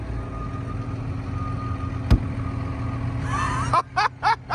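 John Deere 6250R tractor's six-cylinder diesel idling steadily with a faint steady whine, and a single sharp click a little over two seconds in. Near the end come five loud short sounds in quick succession.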